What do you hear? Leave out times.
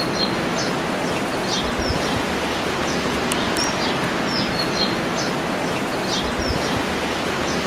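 Small birds chirping over a steady outdoor background hiss.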